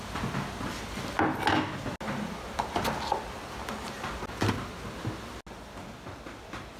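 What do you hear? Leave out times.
Dishes and cutlery being handled on a wooden table: a ceramic mug, a plate and metal cutlery clinking and knocking in a string of irregular sharp knocks, some with a short ring.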